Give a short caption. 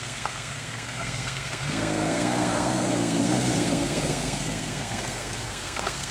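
A Land Rover 4x4's engine running as it drives through a shallow water crossing, with a steady hiss of splashing water.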